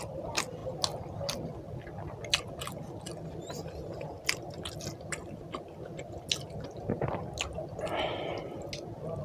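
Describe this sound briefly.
Close-miked eating by hand: chewing and wet mouth clicks and smacks from mouthfuls of rice with fish and mutton curry. Fingers squelch as they mix the rice into the curry.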